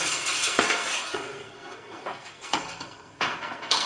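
Metal carport frame tubing clanking as a bow section is lifted and stood upright: a handful of sharp metallic knocks, the loudest at the start and about three and four seconds in.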